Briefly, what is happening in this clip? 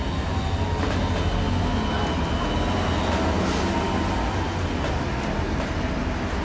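Steady low background rumble, with faint voices now and then.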